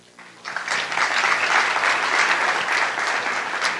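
Audience applause, starting a little over half a second in and holding steady.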